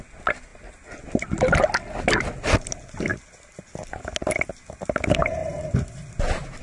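Underwater handling noise of a speared fish on a speargun shaft being grabbed by the diver: irregular knocks and clicks, with a few short humming tones.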